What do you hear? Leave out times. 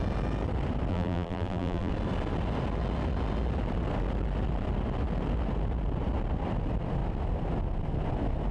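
Ariel Atom 3.5's supercharged Honda 2.0-litre four-cylinder engine at high revs under acceleration.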